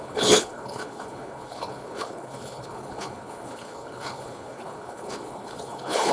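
Close-up eating sounds: a person chewing food, with many small clicks and ticks, and two louder short noisy sounds about half a second in and near the end.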